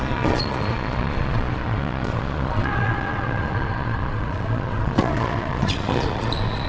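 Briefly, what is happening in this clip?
Tennis ball struck by rackets and bouncing on a hard indoor court, echoing in the hall.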